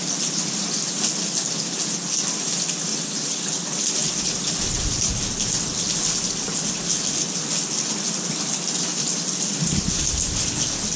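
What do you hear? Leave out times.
Steady rainfall, a constant hiss with fine crackle of individual drops.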